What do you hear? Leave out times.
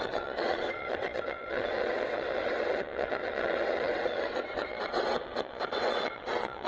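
Shortwave static and hiss from a Grundig field radio tuned around 7025 kHz, with short repeated beeping tones coming and going through the noise.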